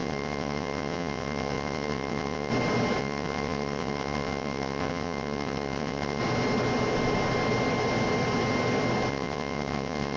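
Steady background hiss with a thin, constant high whine running through it; nothing starts, stops or changes.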